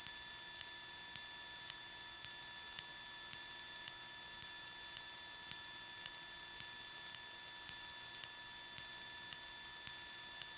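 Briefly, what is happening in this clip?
Steady high-pitched electrical whine made of several fixed tones, with a faint even pulse, in a Cessna 152's in-flight cockpit audio during the climb. There is almost no low engine rumble.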